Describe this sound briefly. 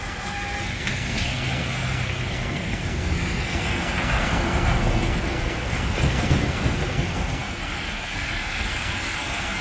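Vehicles passing one after another on a rain-wet street, their tyres hissing on the water, each pass swelling and fading. Under the first passes there is a low rumble from a heavier vehicle, and a steady wash of street noise runs beneath it all.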